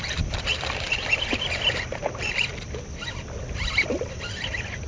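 A baitcasting reel being cranked in irregular spells while a hooked largemouth bass is fought toward the bank, with small splashes at the surface.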